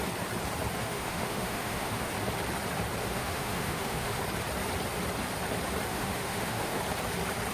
Soundscapes > Nature
This sound was captured in one of the rivers in Trevejo, Spain.